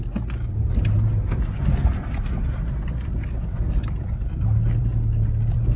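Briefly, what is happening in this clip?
Car cabin noise while driving slowly: a steady low engine and tyre rumble, with a few short clicks and rattles scattered through it as the car rolls over rough, torn-up road.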